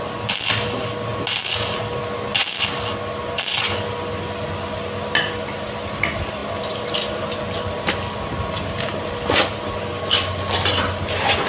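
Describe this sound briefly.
Electric arc welding on a steel tube frame.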